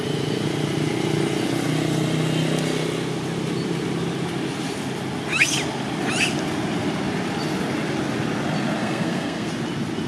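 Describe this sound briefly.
Steady hum of a motor vehicle's engine, swelling and easing as it passes.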